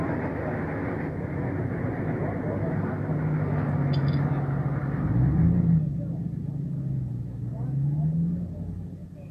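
A car engine running close by, its pitch rising and falling, over a steady rumble of street noise. The rumble drops away about five and a half seconds in.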